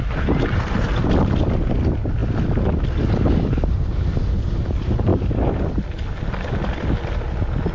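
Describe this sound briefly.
Wind buffeting the microphone during a mountain bike ride.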